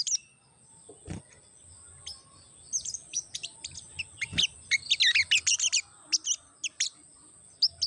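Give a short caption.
Caged olive-backed sunbird (sogon) calling in fast runs of high, sharp chirps, three long bouts.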